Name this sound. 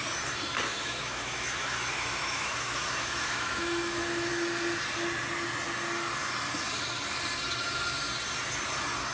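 rotary tool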